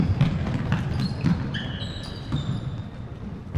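Futsal play on a hardwood gym floor: several short sneaker squeaks, scattered footfalls and ball thuds, ringing in a large hall. A louder thud comes near the end.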